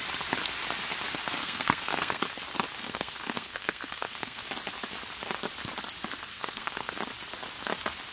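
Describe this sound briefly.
Rain falling in woodland.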